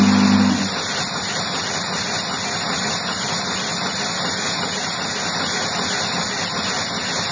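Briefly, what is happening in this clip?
Steady machinery noise of a running production line: a broad hiss under a strong low hum.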